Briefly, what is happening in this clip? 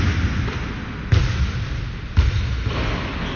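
A basketball bouncing on a hardwood gym floor.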